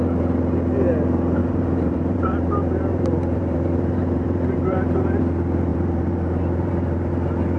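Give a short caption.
Light aircraft's engine and propeller droning steadily, heard inside the cabin.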